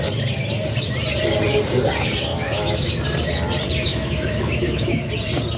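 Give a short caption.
Many caged young canaries chirping and calling over one another in a dense, unbroken chatter of short high notes.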